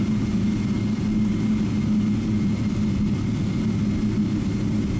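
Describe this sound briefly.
Cabin noise of a Boeing 777-300ER taxiing, heard from inside the passenger cabin: the GE90 turbofan engines at low taxi thrust give a steady, even low drone, with a faint thin high tone held above it.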